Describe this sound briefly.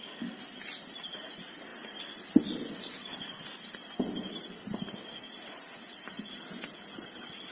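Steady high-pitched chirring of night insects.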